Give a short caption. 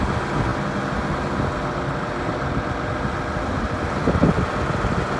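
A New Holland 8970 tractor's six-cylinder diesel engine idling steadily.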